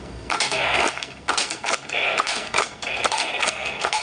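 Nerf Alpha Strike Hammerstorm foam-dart blaster being cocked and fired repeatedly: a quick, uneven series of about a dozen sharp plastic clicks and pops.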